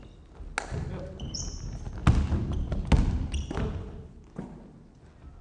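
A basketball bouncing and thudding on a hardwood gym floor during a passing drill, with a few heavy thuds, the loudest two just under a second apart in the first half, and brief high sneaker squeaks.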